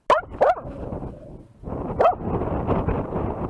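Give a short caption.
Dog barking close to a camera strapped on its back.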